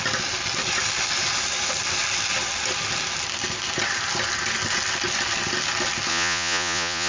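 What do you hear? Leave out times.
Takoyaki batter sizzling steadily on a hot takoyaki plate, with scattered clicks and scrapes of metal takoyaki picks against the plate as the balls are separated and turned.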